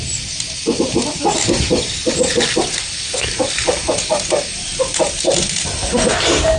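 Chickens clucking in a quick series of short calls, several a second.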